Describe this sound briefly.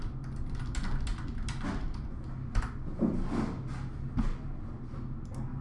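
Typing on a computer keyboard: quick, irregular key clicks, over a low steady hum.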